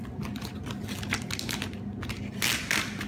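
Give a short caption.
Waste matrix of a kiss-cut printed sticker sheet being peeled off by hand, the adhesive film crackling and crinkling as it pulls away.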